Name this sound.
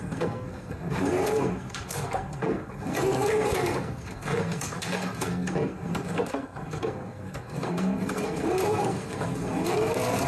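sewing machine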